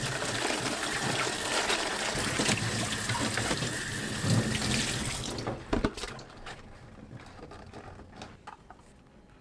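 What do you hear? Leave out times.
Dishwashing in a stainless steel sink: rubber-gloved hands handling and scrubbing a plastic takeout container, with irregular clatter and splashing.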